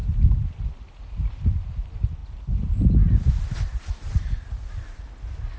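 Wind buffeting the phone's microphone in irregular low gusts, with a fainter outdoor hiss rising in about halfway through.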